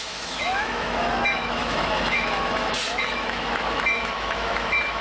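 Metrolink locomotive standing at a station, with a bell dinging steadily about once a second over the train's low running noise and crowd voices. A short hiss is heard about two and a half seconds in.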